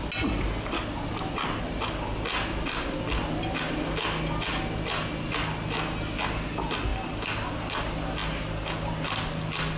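Chewing of raw marinated sea anemone: a regular run of sharp clicks, about two a second.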